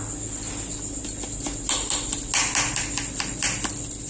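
Plastic mesh sieve being tapped and jiggled on the rim of a mixing bowl, a quick run of about nine light clicks, roughly four or five a second, in the second half, shaking flour through the mesh while sifting.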